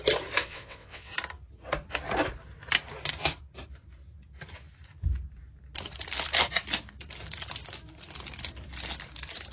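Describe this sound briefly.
Loading a Polaroid OneStep+ instant camera.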